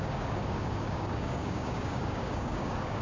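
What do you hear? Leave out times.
Steady low hum over an even background noise, with a few faint, short high chirps.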